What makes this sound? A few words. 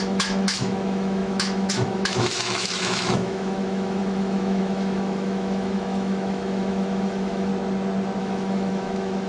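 arc welder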